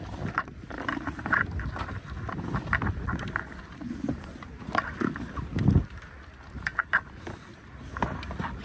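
Skis scraping and pole tips crunching on hard-packed snow as a skier shuffles along flat ground, in irregular steps.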